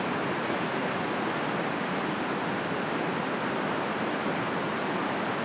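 Helmcken Falls, a high plunge waterfall, pouring into its canyon: a steady, even rush of falling water.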